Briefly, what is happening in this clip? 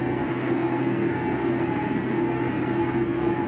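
Steady cabin drone inside a Boeing 787-8 Dreamliner on the ground before takeoff: an even rushing hum carrying two constant tones, one low and one higher.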